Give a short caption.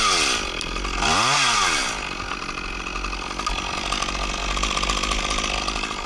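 Small top-handle chainsaw revving up and down in about ten short bursts as it cuts branches off a spruce trunk.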